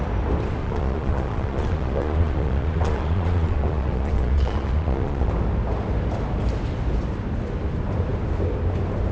Kilinskiego Lodz, autor: Aleksandra Chciuk